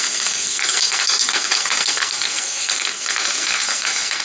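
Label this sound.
spray can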